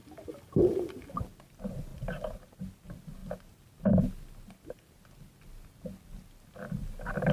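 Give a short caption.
Muffled underwater knocks and rubbing picked up through a waterproof camera housing as a speargun is handled and its rubber bands are pulled back to reload. There are scattered knocks.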